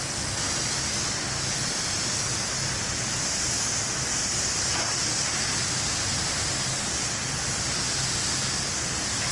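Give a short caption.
Gelcoat spray gun hissing steadily as it sprays gelcoat, with a low steady hum underneath.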